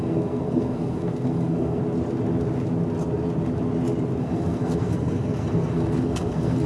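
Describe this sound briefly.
ATR 72-500 twin turboprop engines and propellers heard from inside the passenger cabin as the plane taxis.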